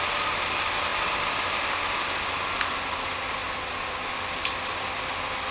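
Steady room noise with a low hum, under faint, irregularly spaced high ticks and one sharper click about three seconds in.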